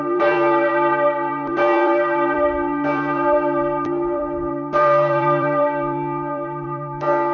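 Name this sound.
church bell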